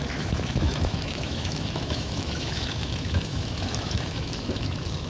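Tofu frying in a wok of hot oil: a steady sizzle with scattered small crackles.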